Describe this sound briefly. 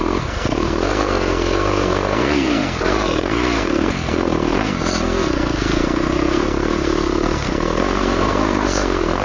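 Yamaha YZ250F's 250 cc four-stroke single-cylinder engine, with its revs rising and falling constantly as the throttle is worked through tight, slick single track. Scattered knocks and clatter from the bike run through the engine note.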